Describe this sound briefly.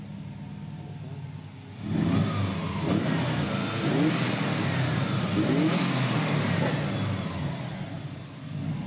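Subaru Impreza WRX STI's turbocharged flat-four boxer engine being revved.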